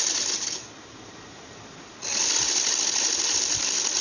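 Sewing machine running as it stitches piping onto fabric. It stops for about a second and a half shortly after the start, then runs steadily again.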